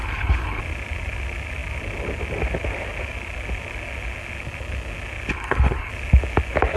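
Handling noise: a few light clicks and knocks, one just under half a second in and a cluster of them around five and a half to six and a half seconds in, over a faint steady hiss.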